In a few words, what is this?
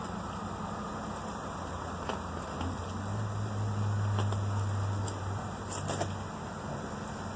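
motor vehicle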